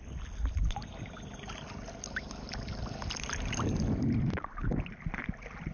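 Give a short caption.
Small waves sloshing and splashing over a waterproof action camera at the water's surface, with irregular sharp splashes and low rumbling washes, and some wind on the microphone.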